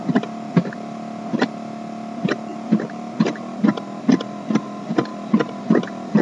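Computer keyboard keys pressed one at a time, about two a second and somewhat unevenly, as text is deleted, over a steady low electrical hum.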